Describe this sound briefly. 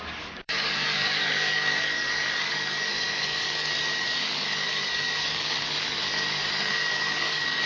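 Stationary belt sander running steadily, with a high whine over its rushing noise, the edge of a white panel held against the moving belt.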